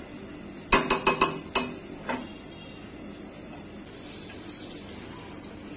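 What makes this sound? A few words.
spatula and pan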